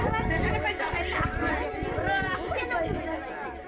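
People chatting, their voices fading toward the end.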